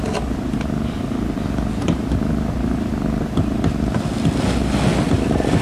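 A Siamese mother cat purring steadily as she licks her kittens, with small clicks through it and a soft rustle of fur and bedding building from about halfway as she shifts.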